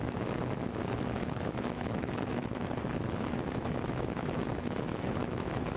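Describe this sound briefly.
3DR Solo quadcopter's motors and propellers heard from the camera mounted on it: a steady hum held at one pitch over a rushing noise, with wind buffeting the microphone.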